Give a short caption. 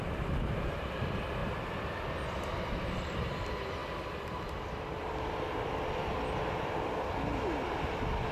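Turboprop airliner engines running, mixed with wind rumbling on the microphone.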